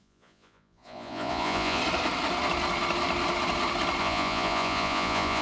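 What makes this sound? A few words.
sewing machine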